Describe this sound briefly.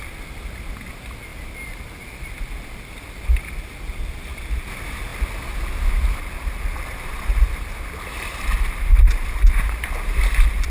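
Shallow river water sloshing and splashing around someone wading through it, over the steady rush of the current.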